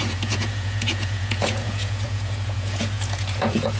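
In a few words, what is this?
paintbrush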